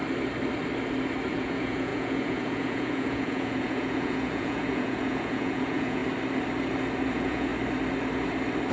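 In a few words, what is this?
projector fan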